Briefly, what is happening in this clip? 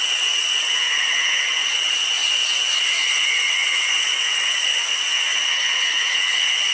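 Night chorus of crickets and other insects: a steady, high-pitched chirring.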